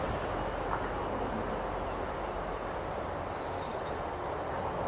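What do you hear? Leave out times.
Small songbirds giving high, thin calls.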